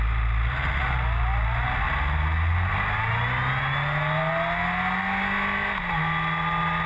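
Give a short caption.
Honda CBR1000RR inline-four with a full Akrapovic exhaust under hard acceleration on track.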